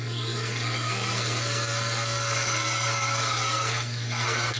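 Cordless drill running a bit into the wooden fence of a table-saw crosscut sled, a faint steady whir that stops about four seconds in. A short click follows near the end.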